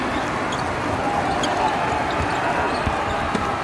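Live basketball game sound: a ball bouncing on a hardwood court amid steady arena and court noise, with faint scattered thuds and ticks.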